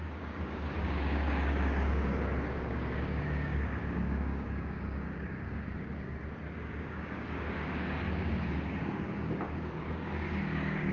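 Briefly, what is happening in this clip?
Road traffic passing close by.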